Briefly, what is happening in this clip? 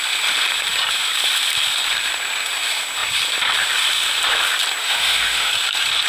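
Tall dry grass and weeds rustling and crackling as they brush past someone walking through them.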